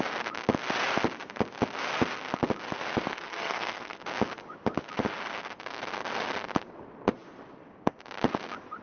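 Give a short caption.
Fireworks battery firing shot after shot: a string of sharp bangs from launches and aerial bursts.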